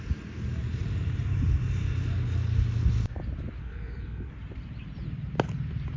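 Steady low rumble that cuts off abruptly about three seconds in, followed near the end by a single sharp crack.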